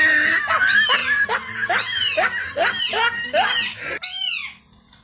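Recorded kitten meows played from a phone speaker: a rapid run of high-pitched, identical cries, about three a second, pausing briefly near the end before a short burst of noise.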